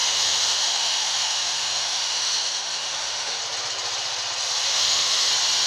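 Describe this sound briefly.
Log band saw running and cutting lengthwise through a large log: a loud, steady, hissing whine that grows louder and eases off several times as the blade works through the wood, settling steadier and quieter for the last part.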